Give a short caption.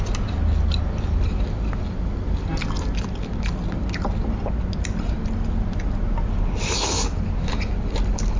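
Close-up chewing of pork spare ribs braised in coconut water, with several sharp crunches or clicks scattered through.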